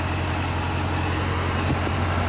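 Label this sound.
sprayer engine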